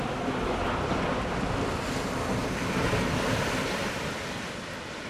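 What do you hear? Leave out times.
Sea surf and wind.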